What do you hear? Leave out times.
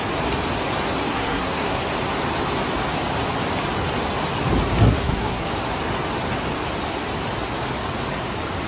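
Heavy thunderstorm downpour.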